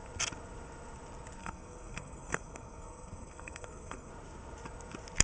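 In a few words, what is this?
clicks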